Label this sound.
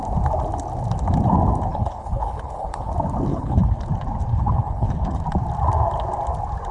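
underwater water noise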